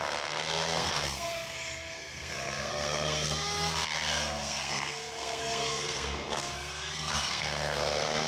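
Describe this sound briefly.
SAB Goblin 700 electric radio-controlled helicopter flying aerobatics. Its rotor and motor whine rises and falls in pitch again and again as it swoops and passes.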